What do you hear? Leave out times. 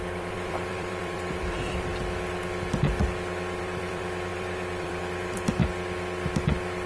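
Computer keyboard keystrokes and clicks in scattered bursts, over a steady electrical hum.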